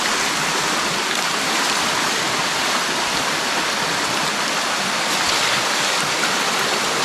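Stream water running with a steady rush.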